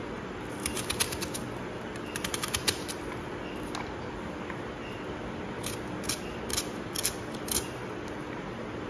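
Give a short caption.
Kitchen knife cutting a hand-held onion into fine dice: runs of crisp clicks and snips as the blade goes through the layers, in bursts with short pauses between.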